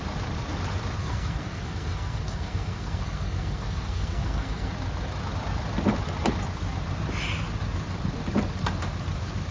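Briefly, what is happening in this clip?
Car engine idling with a low steady rumble.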